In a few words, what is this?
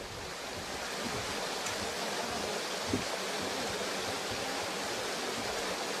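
stream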